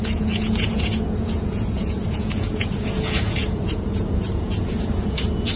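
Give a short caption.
A knife scraping the roasted skin and scales off a fire-roasted dried fish held in the hand, in a rapid, irregular series of short scratchy strokes.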